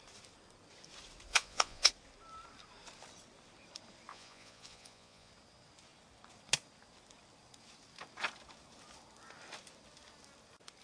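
Sharp knocks of wood on wood as stakes and sticks are handled: three in quick succession about one and a half seconds in, then two single knocks later. A faint bird chirp is heard between them.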